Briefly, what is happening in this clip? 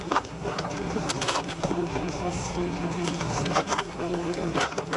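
NT18K mini excavator's engine running at a steady pitch.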